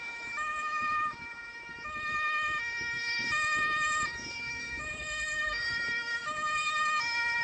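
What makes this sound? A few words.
fire engine siren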